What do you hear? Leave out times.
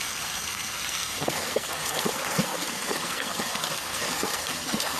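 Running water pouring and splashing onto a stone slab as hands wash green peppers and garlic in it, with a few louder splashes among the steady rush.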